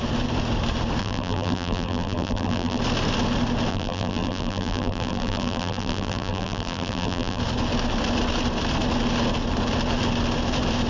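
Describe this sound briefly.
Car cabin noise while driving in rain: a steady engine hum under road and rain noise.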